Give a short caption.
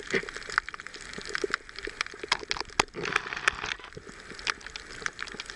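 Underwater reef sound: a steady watery hiss full of crackling clicks and pops, among them the crunching of a parrotfish biting and scraping coral with its beak.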